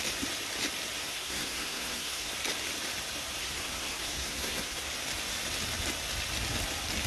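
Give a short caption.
Meat and greens sizzling in a pan over a wood fire: a steady hiss, with a few sharp crackles and pops from the burning wood.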